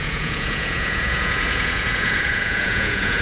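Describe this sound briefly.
Ford Fiesta's four-cylinder engine idling steadily just after start-up.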